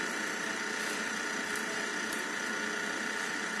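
Steady background hum and hiss, even throughout, with no distinct sounds standing out.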